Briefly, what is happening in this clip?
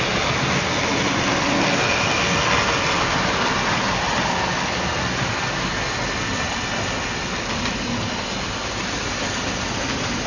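HO-scale model trains running on the layout, a steady rolling whirr of wheels on track and motors.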